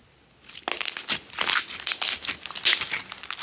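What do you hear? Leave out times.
Red glitter slime worked by hand, squeezed and stretched: a run of sticky clicks and crackles.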